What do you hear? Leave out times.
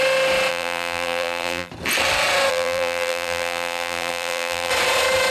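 Metabo SB 18 LTX BL I cordless hammer drill boring a 3/8-inch masonry bit into a concrete block, running steadily under load with a steady whine.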